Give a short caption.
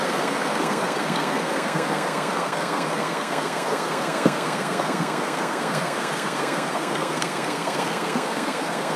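Shallow river water running fast over a riffle and against an inflatable boat drifting through it, a steady rush.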